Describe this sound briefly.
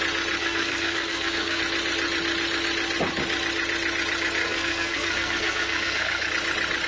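Stationary engine that drives a band sawmill through belts and pulleys, running steadily at an even speed. A few sharp knocks stand out over it.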